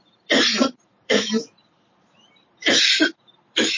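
A man coughing with his fist at his mouth: four short, harsh coughs, coming roughly in two pairs about a second apart.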